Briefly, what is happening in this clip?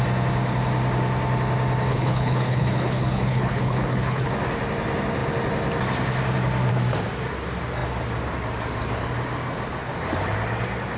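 Class 03 diesel shunter's engine running.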